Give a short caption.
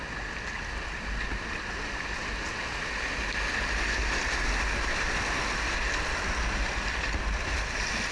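Shallow low-water river rapids rushing past a kayak, heard close up from the boat.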